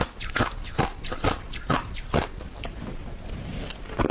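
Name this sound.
ice chewing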